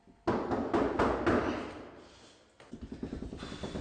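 Heavy banging on a door: a burst of loud blows about half a second in, fading over the next two seconds, then lighter knocks and rattling near the end.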